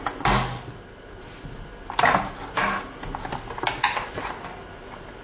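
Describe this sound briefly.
Screwdriver prying a metal cigarette-lighter socket out of a BMW E46 plastic console housing: scattered small clicks and scrapes of metal against plastic.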